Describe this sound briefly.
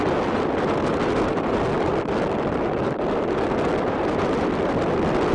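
Strong wind buffeting the camera microphone: a loud, steady rushing.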